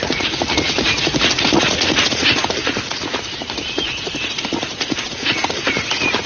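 Horses' hoofbeats, a rapid uneven clatter of hoof strikes that grows louder near the end.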